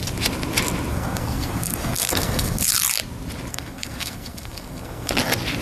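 Crinkling and rustling from gloved hands handling the paper-backed adhesive pad of a StatLock catheter securement device: two short crinkles about two and three seconds in, then a couple of light clicks near the end.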